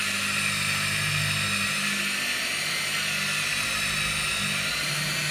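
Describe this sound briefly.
Electric rotary car polisher with a foam pad running steadily on clear-coat paint, machine-polishing the finish.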